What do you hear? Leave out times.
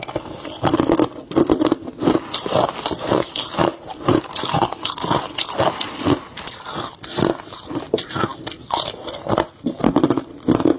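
Chunks of hard crushed ice being bitten and chewed close to the microphone.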